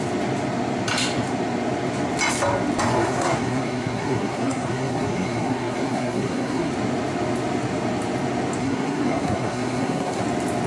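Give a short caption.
Beaten eggs frying in hot oil in a frying pan, with a steady sizzle.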